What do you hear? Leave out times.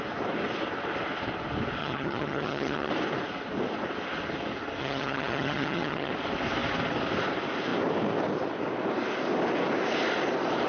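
A Westland Sea King helicopter in flight, with its main rotor and twin Rolls-Royce Gnome turboshaft engines making a steady, loud noise as it passes.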